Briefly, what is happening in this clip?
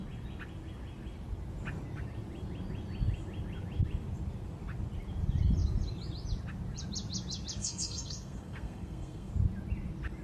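Songbirds singing.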